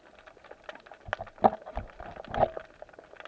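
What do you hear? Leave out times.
Underwater sound on a rocky seabed: a steady muffled hum dotted with many small clicks and crackles.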